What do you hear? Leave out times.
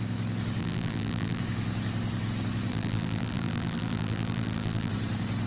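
Briggs & Stratton Vanguard V-twin engine on a dyno stand running steadily as it warms up before a dyno pull.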